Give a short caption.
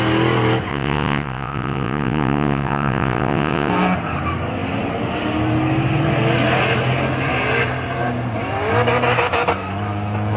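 Mazda RX-7 FC's 13B twin-rotor engine revving up and down over and over while drifting, with tyres squealing and skidding.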